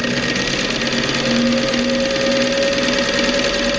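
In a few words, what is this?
sewing machine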